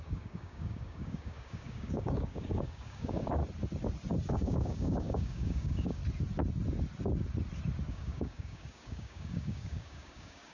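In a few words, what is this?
wind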